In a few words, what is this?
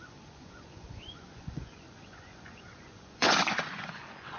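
shotgun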